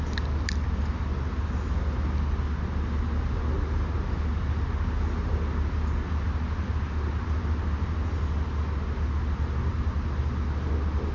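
Steady low rumble with an even hiss above it, with a short sharp click about half a second in.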